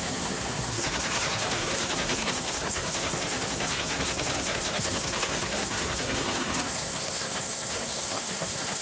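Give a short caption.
Helicopter in flight heard from inside the cabin: a loud, steady engine and rotor noise with a fast, even rotor flutter and a high whine over it. The sound changes abruptly a few times.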